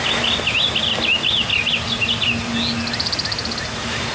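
A songbird singing: a quick warbled phrase of rising and falling notes, then a short buzzy trill about three seconds in.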